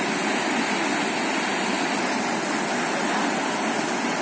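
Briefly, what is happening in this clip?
A waterfall's steady, even rush of falling water, holding the same level throughout.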